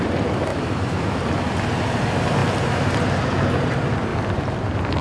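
Steady engine and tyre noise of emergency vehicles rolling slowly past in a line.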